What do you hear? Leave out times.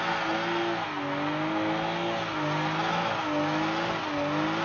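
Car engine held at high revs through a burnout with the tyres spinning, its pitch wavering up and down.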